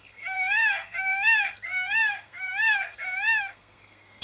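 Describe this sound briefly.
Birds calling and chirping.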